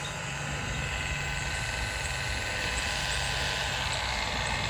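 Electric heat gun running: a steady blowing fan with a faint motor whine.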